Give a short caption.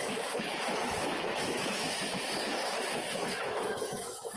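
Mumbai suburban electric local train running, heard from its open doorway: a steady loud rush of wheel and air noise with clatter over the rail joints.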